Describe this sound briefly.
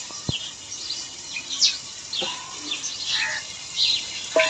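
A metal spoon stirring and scraping in a steel pot of dal cooking on the fire: faint, irregular scrapes and clinks.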